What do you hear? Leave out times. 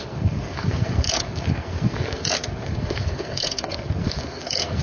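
Ratchet turning a 5/8-inch spark plug socket to unscrew an old spark plug from the engine.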